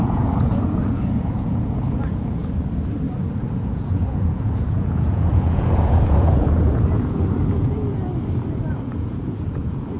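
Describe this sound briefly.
Wind rumbling on the microphone of a hand-held camera during a walk outdoors.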